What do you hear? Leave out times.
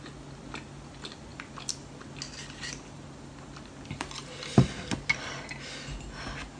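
A person eating noodles from a ceramic bowl with chopsticks, close to the microphone.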